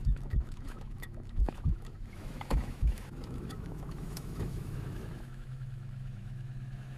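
Deep heartbeat-like double thumps repeat about once a second for the first three seconds or so, over a low hum. After that a steady low drone of a bass boat's outboard engine running carries on.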